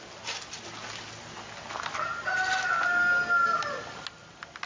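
A rooster crowing once: a single drawn-out call of about two seconds in the middle, trailing off at the end.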